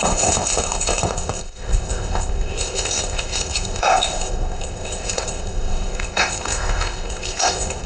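Soft clatter of food being served, then sharp metallic clinks of a steel spoon striking a steel pot as rice is scooped out, the loudest about three and a half seconds in and a few more near the end.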